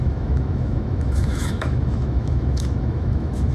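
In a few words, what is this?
foil wrapper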